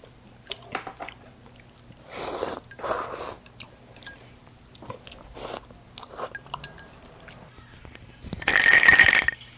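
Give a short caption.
Close-up eating sounds: noodles slurped and chewed in several short bursts.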